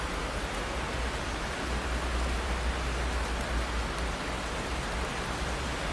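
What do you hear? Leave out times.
Steady rain falling on a window pane, an even hiss of drops with no single strikes standing out, over a constant low rumble.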